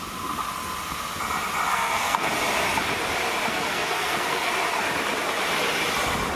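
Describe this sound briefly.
Alstom Coradia Continental electric multiple unit (DB class 1440) passing close by on the rails.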